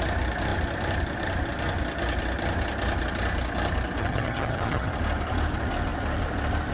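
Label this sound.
diesel engine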